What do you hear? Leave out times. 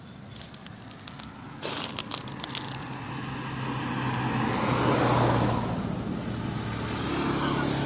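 A motor vehicle passing on a nearby road.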